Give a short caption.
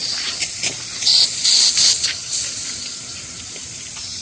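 Pop-up lawn sprinkler rotor heads spraying water: a steady hiss from the jets, with a few brief louder bursts.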